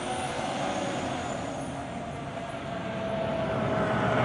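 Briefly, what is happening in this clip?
A 2011 Pierce Arrow XT fire engine pulling away on an emergency call: its engine running under load.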